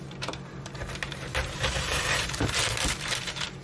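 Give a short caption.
A paring knife cutting through a chocolate-dipped Ritz cracker sandwich with peanut butter filling: scattered small cracks.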